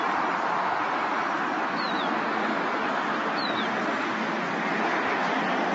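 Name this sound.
bird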